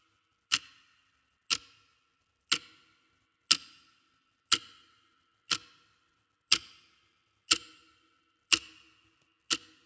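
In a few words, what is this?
clock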